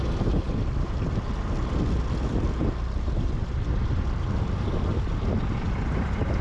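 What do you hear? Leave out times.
Wind buffeting the microphone over a steady low rumble aboard a sportfishing boat under way.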